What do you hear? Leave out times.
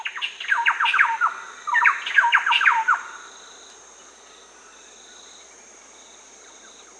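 Amazon rainforest birds and insects.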